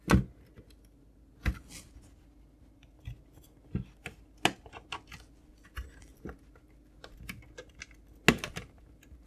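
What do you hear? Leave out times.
Irregular small clicks, knocks and scrapes of plastic and circuit board as a wedged Amiga A600 motherboard is worked and pried loose from its plastic bottom shell by hand.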